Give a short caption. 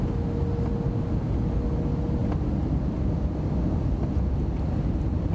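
Steady cabin noise of an Airbus A321neo on final approach, heard inside the cabin at a window seat over the wing: the rush of airflow and the drone of its Pratt & Whitney PW1100G geared turbofan engines.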